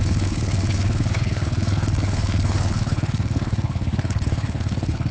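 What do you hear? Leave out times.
Motorcycle engine running under way, with a hiss of wind noise on top.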